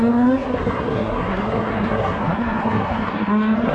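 Drift cars' engines revving hard on track, the pitch climbing and dipping over and over as the throttle is worked.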